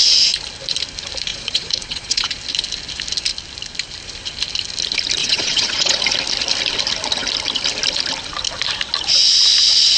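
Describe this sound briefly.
Scuba diver breathing through a regulator underwater.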